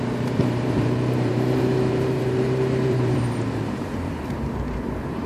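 Honda S2000's four-cylinder engine pulling steadily in gear, heard from inside the cabin over road noise. The revs fall about three seconds in.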